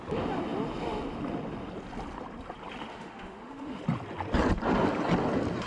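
Wind buffeting the microphone over the sea, with water washing and splashing. A louder gust or splash comes a little before the end.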